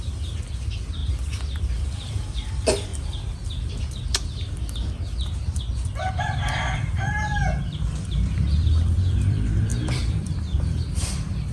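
A rooster crows once, about halfway through, over a steady low rumble and scattered faint clicks.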